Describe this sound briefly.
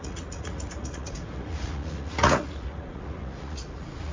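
Grooming scissors snipping through a dog's hair in quick runs of light clicks.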